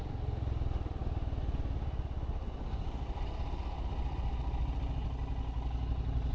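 Royal Enfield Himalayan's single-cylinder engine running steadily on the move, with wind noise over it.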